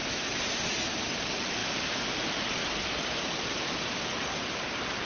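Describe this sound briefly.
Steady rushing of white water pouring over a river weir, unchanging throughout.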